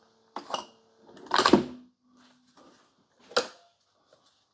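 Plastic clunks and clicks of single-serve coffee makers' pod-holder lids being lifted and handled: three sharp knocks, the loudest about one and a half seconds in, with a few lighter ticks between.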